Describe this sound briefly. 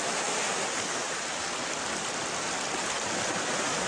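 Shallow water at the shoreline splashing and churning steadily, thick with a dense school of baitfish thrashing at the surface as feeding bluefish drive them in, along with small waves washing on the sand.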